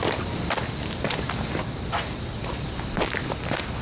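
Footsteps of canvas sneakers on a paved driveway, a scattering of irregular scuffs and taps. Insects keep up a steady high drone that stops a little under halfway through.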